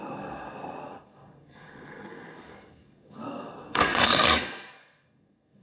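A man's slow, open-throated exhalations through the mouth, the breath used to fog a spoon, three in a row. About four seconds in comes a short, loud burst of noise.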